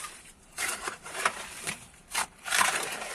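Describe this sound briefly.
Irregular scraping and crunching of earth and stones as the cave floor is dug and cleared, with a few sharp knocks.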